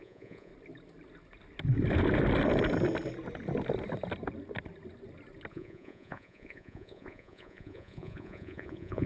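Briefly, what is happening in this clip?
Scuba diver exhaling through a regulator underwater.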